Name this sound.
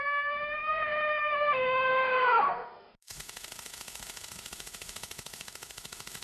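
animal call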